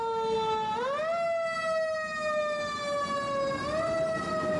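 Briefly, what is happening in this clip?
Fire truck's mechanical siren. It first winds slowly down.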